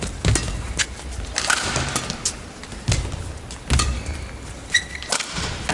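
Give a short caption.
Badminton rally.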